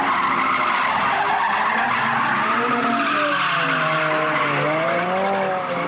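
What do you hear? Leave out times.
Drift cars sliding sideways under power, tyres screeching, engines revving hard. The engine pitch swings up and down repeatedly as the throttle is worked through the slide.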